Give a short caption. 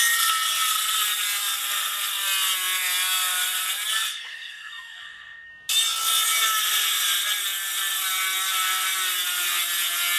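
Circular saw cutting through a piece of 3/4-inch marine plywood, a steady high whine.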